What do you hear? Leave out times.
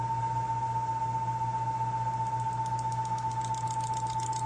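Manual engine lathe running, turning a foam workpiece, with a steady motor hum.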